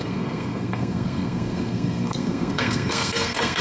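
A faint steady hum, then a quick run of light clinks and clatters about three seconds in, from hardware being handled while the check valve is fitted to a grinder pump.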